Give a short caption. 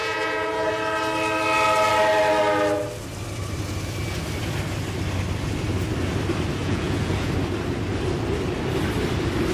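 Diesel freight locomotive's multi-note chord horn, typical of a warning for the grade crossing: two long blasts.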